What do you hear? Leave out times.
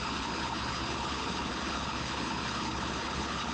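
A tool and cutter grinder running steadily with no grinding going on: an even machine hum with a thin high whine over it.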